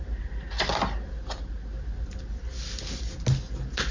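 Oracle cards being handled and set down on a desk: a few light taps, about a second in and twice near the end, with a soft rustle of card in between.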